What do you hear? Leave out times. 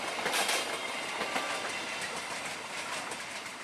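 A CC201 diesel-electric locomotive hauls a passenger train past at speed, and its noise swells as it approaches.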